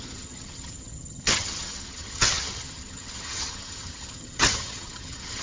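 Three sharp chops of a machete (parang) cutting through branches and undergrowth, spaced unevenly over a few seconds, over a steady high-pitched insect drone.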